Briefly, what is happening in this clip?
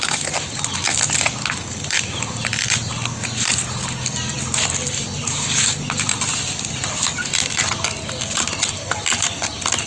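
A cracked tempered-glass screen protector being scraped and pried off a phone screen with a thin metal tool: irregular sharp crackles and clicks as the glass splinters break away.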